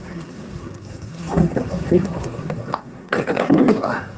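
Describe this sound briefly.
Boat engine running with a steady low hum.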